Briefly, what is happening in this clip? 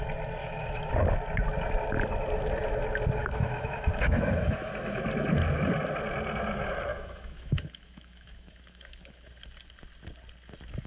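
Sound picked up by a camera held underwater: muffled water movement and gurgling, broken by many short knocks and clicks.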